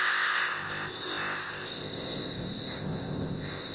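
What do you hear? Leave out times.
Onboard sound of a Flite Test Nutball foam RC plane's electric motor and propeller running at a steady pitch.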